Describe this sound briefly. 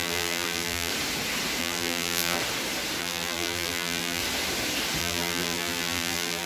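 A steady rushing hiss, with a few faint knocks and rustles as live spiny lobsters and shredded newspaper are handled in plastic crates and foam boxes.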